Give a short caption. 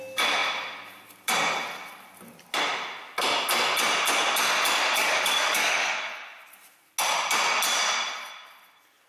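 Hammer blows on steel, each ringing briefly: a hammer driving a rust-seized U-joint bearing cup out of a driveshaft yoke by catching the cup's edge. A few single blows.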